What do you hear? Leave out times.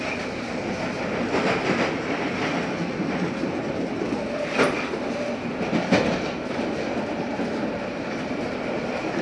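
London Underground S8 Stock train heard from inside the carriage while running, mostly through a tunnel: a steady rumble with a faint steady hum of tones, broken by a few sharp clacks from the wheels on the track.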